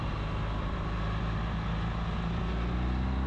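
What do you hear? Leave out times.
Vehicle engine pulling uphill on a mountain pass climb.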